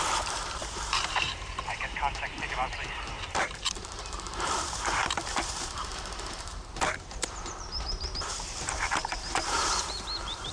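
Airsoft guns firing: about eight sharp cracks, unevenly spaced, the loudest two about three and a half and six and a half seconds in.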